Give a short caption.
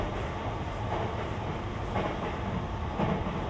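Sotetsu 20000 series electric train running between stations, heard from inside the passenger car.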